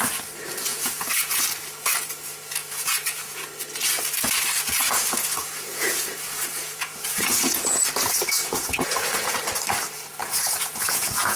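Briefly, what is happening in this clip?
Month-old kittens wrestling and scampering on a floor: irregular scuffling, patter of small paws and claws, with louder flurries now and then.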